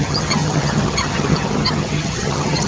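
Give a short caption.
Flock of greater flamingos gabbling and honking, under steady wind noise on the microphone, with short high chirps scattered throughout.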